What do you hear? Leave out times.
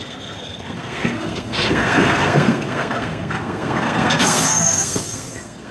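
Fanps hopper wagons of a stone train rolling past at close range: the wheels squeal against the rails.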